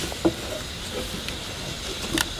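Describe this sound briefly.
Mowrator S1 remote-control mower, 56-volt battery-electric, running steadily with its blade cutting lawn grass, with scattered sharp knocks.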